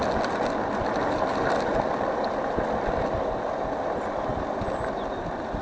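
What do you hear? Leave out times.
Electric scooter riding noise: a steady rumble of the tyres rolling over the path with light rattles from the scooter, and a faint motor whine now and then.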